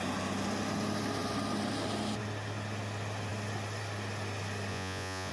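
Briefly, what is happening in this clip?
Caterpillar D6R XL bulldozer's diesel engine running steadily at working revs.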